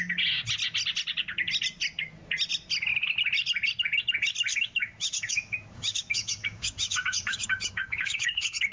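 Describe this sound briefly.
Yellow-vented bulbul (trucukan) calls in a continuous, rapid, noisy chatter, a lure recording used to attract trucukan.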